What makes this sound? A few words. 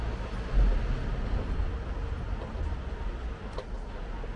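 vehicle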